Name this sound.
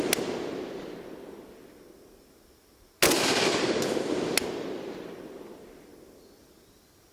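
rifle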